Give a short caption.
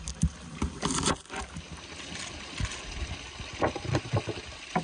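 Scattered knocks and handling of kitchen things.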